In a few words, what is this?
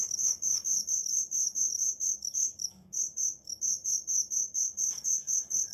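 cricket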